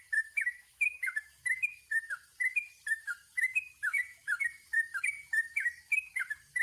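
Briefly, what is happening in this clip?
Yellow-vented bulbul (trucuk) singing a long, unbroken 'double ropel'.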